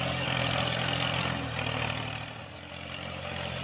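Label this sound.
tractor engine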